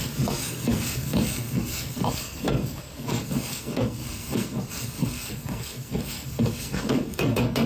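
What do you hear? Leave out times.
Wok stir-frying over a high gas flame.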